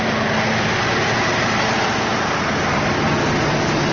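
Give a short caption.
Cummins NTA-855-G3 diesel engine of a 350 kW standby generator set running steadily, a constant drone with a steady low hum and a broad rush of fan and exhaust noise.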